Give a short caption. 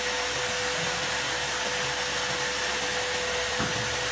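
Table-mounted circular saw running and ripping plywood boards: a loud, continuous whine of the spinning blade with the hiss of it cutting through the wood. Its tone shifts several times as boards are fed through and cuts start and finish.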